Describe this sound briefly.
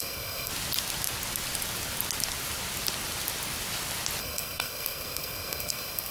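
Campfire embers crackling.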